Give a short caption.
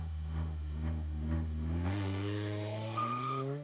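Twin-turbo Toyota 2JZ straight-six swapped into a VW Golf GTI, heard at the tailpipe.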